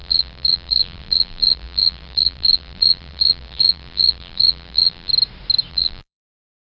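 Insect chirping, a steady train of short high chirps about three a second over a faint low rumble, cutting off suddenly near the end.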